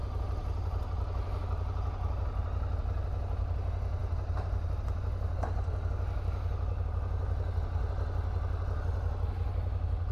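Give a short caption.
Ducati motorcycle engine running steadily, a deep, even sound with no revving.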